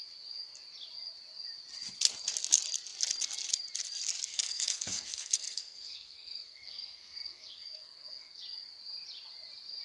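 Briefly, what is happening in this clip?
Crickets chirping in a steady, high, pulsing trill.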